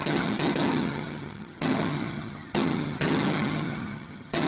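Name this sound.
fireworks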